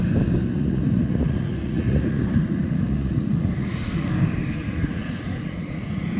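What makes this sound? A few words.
jet engine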